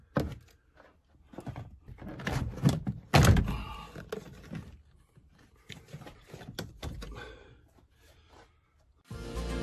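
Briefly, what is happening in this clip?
Plastic door trim panel on a Chevy truck door being worked loose and handled with hand tools: scattered clicks and knocks.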